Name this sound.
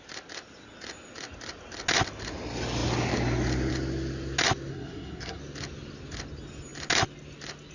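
camera shutter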